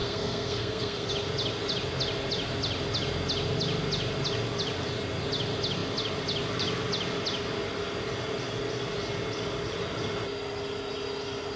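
A bird calling outside in a rapid series of high, falling chirps, about three or four a second, which stop about two-thirds of the way through after a brief pause midway; a steady low hum runs underneath.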